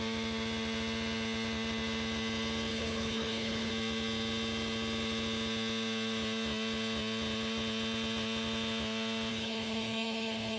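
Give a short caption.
Stihl MS 661 C-M two-stroke chainsaw running at a low speed.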